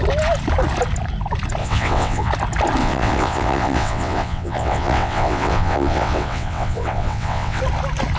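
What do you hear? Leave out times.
Shallow muddy paddy water splashing and sloshing in irregular bursts as a person wades through it and gropes in it by hand for fish, over a steady low rumble.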